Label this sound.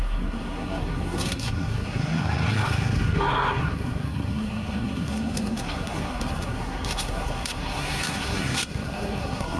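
plastic wrap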